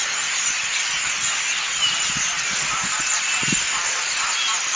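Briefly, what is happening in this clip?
A dense, steady chorus of many small high-pitched chirps and twitters, with a few soft low thumps.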